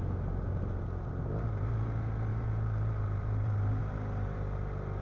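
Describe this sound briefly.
BMW F800ST parallel-twin motorcycle engine recorded on the moving bike, pulling along a winding road. Its pitch rises and falls repeatedly as the throttle opens and closes through the gears.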